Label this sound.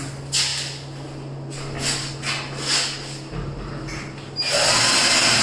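drill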